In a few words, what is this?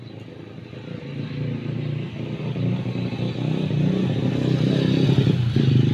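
motorcycle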